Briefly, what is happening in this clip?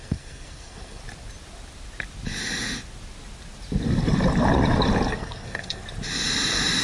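Scuba diver breathing through a demand regulator underwater: hissing inhalations through the regulator alternate with rumbling bursts of exhaled bubbles, about four slow, even breaths.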